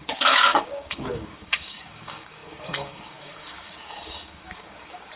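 A short scraping rustle about half a second in, then a few faint sharp taps, as a snake-catching rod and hook work near a metal tray on the floor; crickets chirp steadily throughout.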